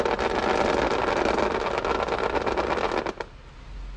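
Jeep Wrangler's engine revving as its tyres spin and scrabble on traction boards and loose dirt for about three seconds, then dropping away; the stuck Jeep does not climb out.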